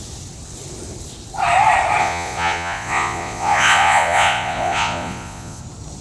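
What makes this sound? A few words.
dog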